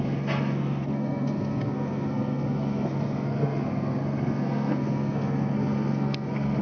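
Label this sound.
engine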